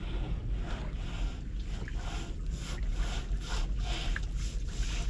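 Water sloshing and lapping against the hull of a wooden outrigger fishing boat in irregular soft swishes, over a steady low engine hum.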